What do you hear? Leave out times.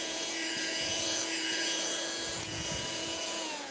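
Hoover Handy Plus 6-volt cordless handheld vacuum cleaner running steadily with a high motor whine and suction hiss as its nozzle is worked over a fabric chair seat.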